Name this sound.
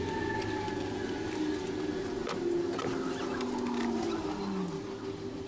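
chainsaw parts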